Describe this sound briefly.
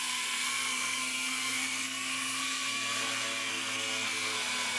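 Scale EC135 model helicopter running as it hovers low and sets down, a steady high mechanical whine from its motor and rotors.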